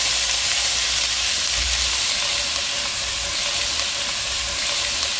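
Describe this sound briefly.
Chicken pieces tipped into a hot oiled nonstick frying pan, setting off a sudden, loud, steady sizzle of frying.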